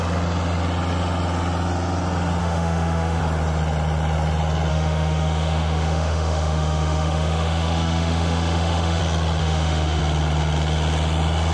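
Kubota MU4501 4WD tractor's four-cylinder diesel engine running steadily under heavy load in third low gear, powering an 8-foot rotavator through the PTO while also dragging a disc harrow. The engine holds one constant, deep hum throughout.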